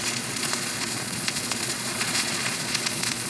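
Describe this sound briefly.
AC TIG welding arc on aluminum.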